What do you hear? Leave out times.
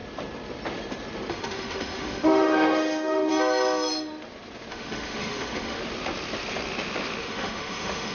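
Mount Hood Railroad diesel locomotive approaching with its running sound building steadily.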